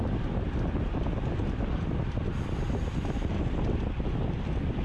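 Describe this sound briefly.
Wind rushing over a bike-mounted action camera's microphone while riding in a fast road-bike group at about 26 to 28 mph, a steady, loud, rumbling rush.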